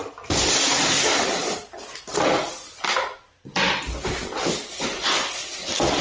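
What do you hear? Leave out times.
Cardboard packaging being handled: an inner cardboard tray scraping and sliding out of its box.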